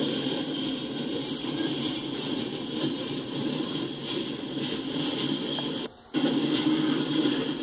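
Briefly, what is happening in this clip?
Freight cars rolling past at close range: a steady rumble of steel wheels running on the rails.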